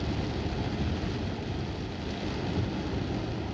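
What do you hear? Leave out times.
Heavy rain falling on a car's roof and windshield, heard from inside the cabin, as a steady hiss over the car's engine running.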